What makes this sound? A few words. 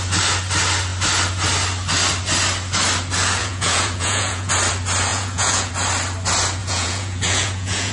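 steam locomotive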